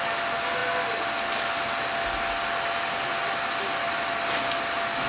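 Steady fan whir from a running 2009 Mac Pro's cooling fans, with a faint steady hum in it. Faint clicks come twice, about one and a half seconds in and again near the end.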